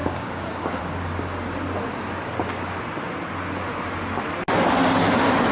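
Street traffic noise with a low steady hum and a few faint clicks. About four and a half seconds in, it cuts abruptly to a louder wash of traffic.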